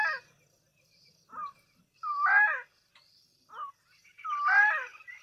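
A wild animal calling: three harsh, pitched calls about two and a half seconds apart. Each of the later two comes after a short faint note.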